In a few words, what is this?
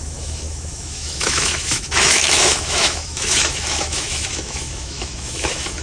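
plastic bags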